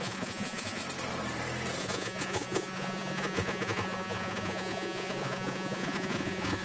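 Polaris Magnum 325 ATV's single-cylinder four-stroke engine running at a steady, moderate speed as the quad turns tight circles in thin snow. There is a short knock about two and a half seconds in.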